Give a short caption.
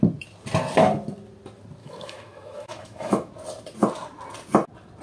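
Kitchen knives chopping carrots and other vegetables on wooden cutting boards.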